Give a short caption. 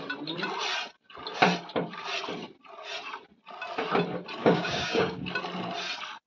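A cow being hand-milked.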